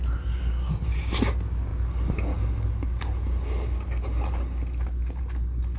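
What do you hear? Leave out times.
Close-up eating sounds: a man chewing food, with scattered clicks and scrapes of chopsticks and utensils against bowls and plastic containers.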